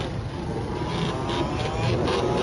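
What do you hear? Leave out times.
Yamaha Blaster quad's two-stroke single-cylinder engine, bored out to 260cc, revving hard on the throttle through a wheelie.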